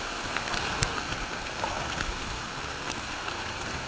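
Rain coming down hard onto open pond water: a steady hiss dotted with sharp ticks of single drops.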